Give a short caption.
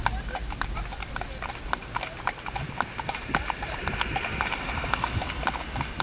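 Several horses walking in single file on a tarmac road, their hooves clip-clopping in an uneven, overlapping patter.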